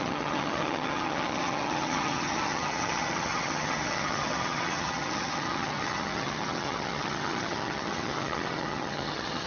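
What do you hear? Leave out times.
Merlo MultiFarmer 40.9CS telehandler's 156 hp engine running under load while pulling a four-furrow plough.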